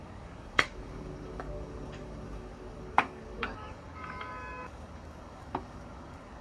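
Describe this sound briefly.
Kitchen clatter on a stainless steel counter: a spoon, a mug and small tea infusers clink and tap as they are handled and set down.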